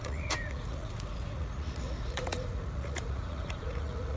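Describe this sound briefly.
Pliers turning a steel nut and washer down a threaded rod to clamp a glued stack of wood and leather handle pieces: scattered sharp metal clicks.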